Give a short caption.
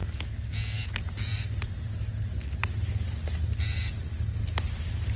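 Leafy vegetable plants rustling in short bursts with scattered sharp snaps as vegetables are picked by hand, over a steady low hum.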